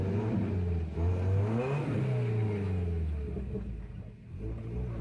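First-generation Toyota 4Runner's engine revving up and down under load as the truck crawls over rocks, its pitch rising to a peak about one and a half seconds in, easing off, then climbing again near the end.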